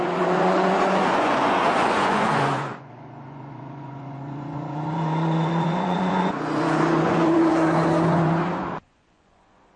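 Audi RS3's turbocharged 2.5-litre five-cylinder engine accelerating, rising in pitch and loudness. It comes in two edited takes: the first cuts off suddenly a little under three seconds in, and the second builds again and cuts off suddenly just before the end.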